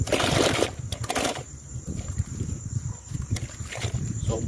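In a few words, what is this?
crickets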